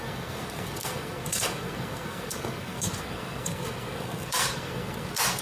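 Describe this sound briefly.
Scattered light clicks and scrapes of a metal pry tool working at the logic board and connectors inside an opened iPad 4, over a steady low hum.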